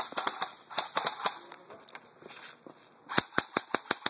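Airsoft rifles firing: a flurry of sharp, snapping shots that thins out, then a quick string of about seven loud shots near the end.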